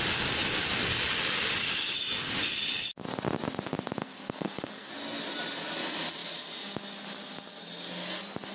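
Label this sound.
metal frame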